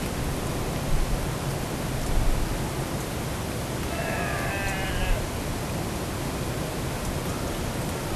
Soundscapes > Nature
Countryside atmos sheep bleating in the distance, birds
Countryside atmosphere, distant sheep bleating, and some birds as well. An occasional raindrop can be heard falling. Recorder used: ZOOM H2essential.
day, calm, birds, atmos, countryside, bleating, ambience, sheep